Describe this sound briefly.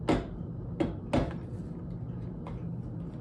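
An electric coffee grinder being set down on a granite countertop and handled.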